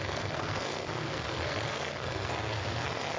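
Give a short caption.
Several demolition derby truck engines revving hard, their pitch swelling up and falling back again and again as the trucks ram and shove one another in the arena.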